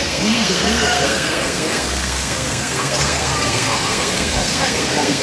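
A stone park fountain running, its water falling and splashing steadily, with people's voices in the background.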